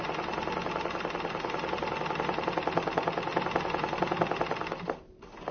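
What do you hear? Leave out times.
Janome 813 sewing machine stitching fast and steadily while an embroidery hoop is guided by hand for free-motion embroidery.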